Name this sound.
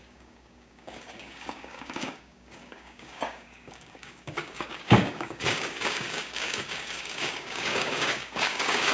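plastic bag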